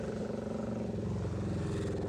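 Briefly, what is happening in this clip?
An engine running close by.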